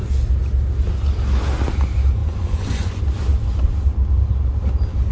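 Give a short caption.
Steady low rumble inside a pickup truck's cab, typical of the engine idling.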